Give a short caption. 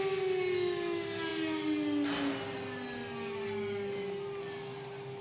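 CNC router spindle whining with a steady tone over a brass engraving job.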